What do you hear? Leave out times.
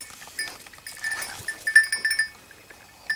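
A small bell on a hunting dog's collar jingling in uneven runs as the dog moves about, over rustling through dry grass and stubble.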